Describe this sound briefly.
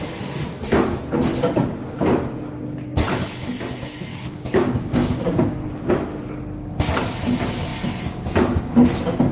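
Four-lane Nespresso capsule filling and sealing machine running: pneumatic cylinders hissing and metal tooling clacking.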